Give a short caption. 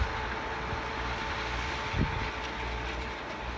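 New Holland TD90D tractor's diesel engine running steadily under load as it pulls a disc harrow through ploughed soil, with a faint steady whine.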